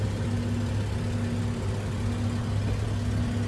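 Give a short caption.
1957 Mack B85 fire truck's engine running steadily as the truck cruises at an even road speed, with road and wind noise mixed in.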